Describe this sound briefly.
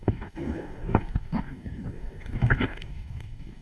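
Muffled seawater sloshing and gurgling, heard from a camera held just under the surface.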